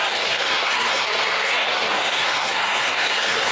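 Boat engines running steadily over fast water churning through a sluice gate, together making one continuous din.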